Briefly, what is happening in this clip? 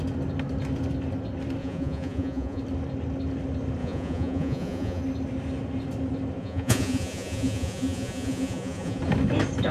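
Inside a city bus on the move.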